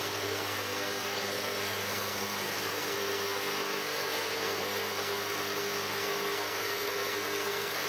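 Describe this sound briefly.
Exmark Turf Tracer walk-behind mower's 20 hp Kohler Command engine running steadily.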